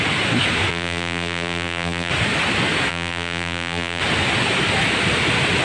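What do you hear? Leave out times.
Waterfall heard from a short distance.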